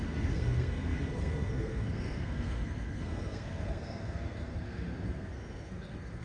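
B-line NYC subway train of R68-series cars rolling slowly on the track, a low rumble of wheels on rails that fades gradually as the last car moves away.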